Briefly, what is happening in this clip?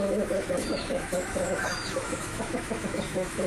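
Chicken held pinned to the ground giving a quiet, rapid trilling murmur, a sign of a nervous, restrained bird.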